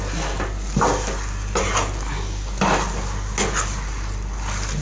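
Metal spoon stirring thick puran (cooked chana dal with jaggery and sugar) in a metal kadhai, scraping and knocking against the pan about once a second. The mash is being worked over medium heat so the water that the jaggery and sugar release cooks off.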